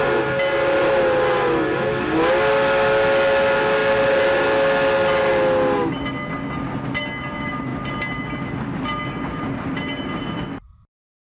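Train horn sounding a held chord of several tones, its pitch sagging and coming back about two seconds in, cutting off about six seconds in. A quieter train running noise follows, with a faint tick about once a second, and stops abruptly near the end.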